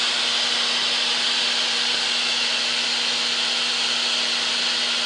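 Multi-jet brass stove burner running on a mix of HHO gas, hexane and compressed air: its jets and blue flames hiss steadily and evenly, with a steady low hum underneath.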